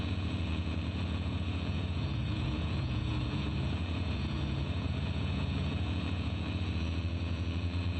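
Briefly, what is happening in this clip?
DJI F450 quadcopter's electric motors and propellers running steadily, heard close up from on board, with a constant high thin whine. The pitch wavers slightly now and then as the throttle changes.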